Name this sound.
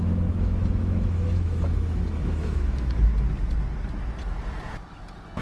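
car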